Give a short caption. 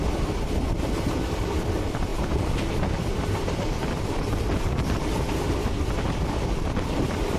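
Mahananda Express passenger train running at speed, heard from an open coach doorway: a steady rumble of wheels on rail mixed with wind buffeting the microphone.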